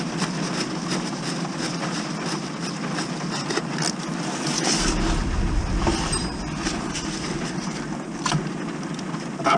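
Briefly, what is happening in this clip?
Small knocks and rubbing from hand work on a gearbox bellhousing.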